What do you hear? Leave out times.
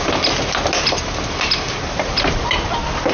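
A leather haversack and gear being handled: scattered clicks, knocks and rustles.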